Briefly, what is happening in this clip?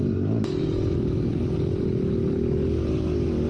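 Trail motorcycle engine running under way, its revs rising and falling again and again, with scattered knocks and rattles mixed in.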